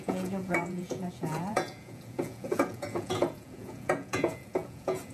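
Metal utensil stirring chopped garlic frying in oil in a stainless steel pot: repeated clinks and scrapes against the pot, about three a second, over a light sizzle.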